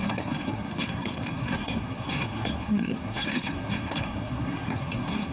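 Lid of a glass-jar HHO generator being screwed on and tightened by hand: a run of small clicks, taps and scrapes against the glass, over a steady low background rumble.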